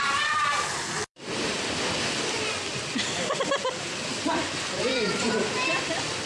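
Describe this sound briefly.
Children's voices shouting and calling out in a swimming pool, over a steady rush of water pouring into the pool from artificial rock falls.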